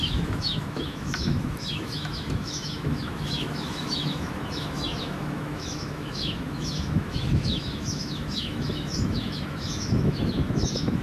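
Small birds chirping busily, a quick run of short high calls, over the low, steady drone of a Class 66 diesel locomotive's two-stroke V12 engine as it approaches.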